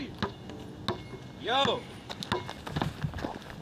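Basketball dribbled on a concrete sidewalk: sharp single bounces about every two-thirds of a second, five of them.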